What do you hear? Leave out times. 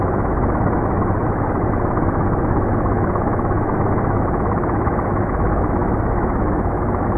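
DJI Mini 2 quadcopter's four motors and propellers spinning at idle on the ground: a steady whirring hum, deepened by slow-motion playback.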